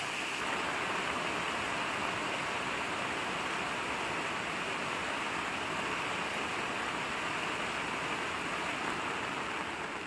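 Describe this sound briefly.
Muddy floodwater of a swollen hill river rushing past, a steady loud rush of water.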